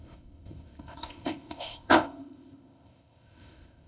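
A few metal clicks and clanks from bolts and tools being handled, the loudest about two seconds in with a short ring; after that it goes quiet.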